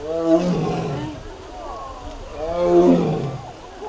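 Siberian tiger giving two roaring calls, each about a second long, the second one louder.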